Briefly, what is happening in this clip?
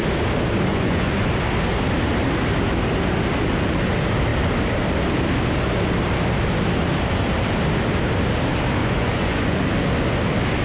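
Cirrus SR22 light aircraft in cruise, heard from a camera mounted outside the airframe: a steady, loud rush of airflow over the microphone, mixed with the drone of the engine and propeller.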